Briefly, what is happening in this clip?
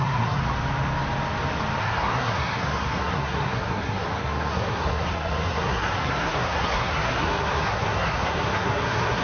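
Cat D6K2 bulldozer working: its diesel engine runs steadily under several whining tones that slowly rise and fall in pitch.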